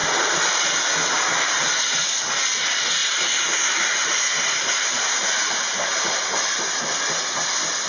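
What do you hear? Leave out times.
DRG Class 01 steam locomotive blowing steam from its open cylinder drain cocks as it works a train: a loud, steady hiss.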